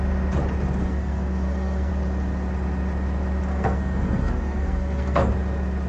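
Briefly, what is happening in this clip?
Front-loader garbage truck's engine idling steadily, with a few clanks and rattles as a wheeled dumpster is rolled out to the truck.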